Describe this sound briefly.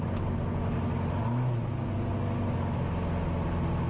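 Off-road race truck's engine running at low speed, heard from inside the cab.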